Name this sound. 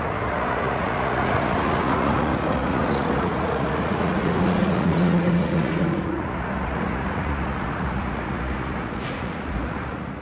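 car engine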